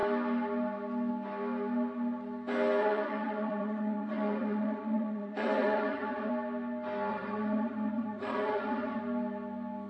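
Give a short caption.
The largest bell, a 1957 Bochumer Verein cast-steel bell tuned to A-flat, swinging and tolling on its own.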